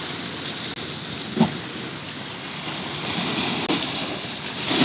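Steady wind and water noise: small waves washing against the rocks and seawall, with a brief thump about one and a half seconds in.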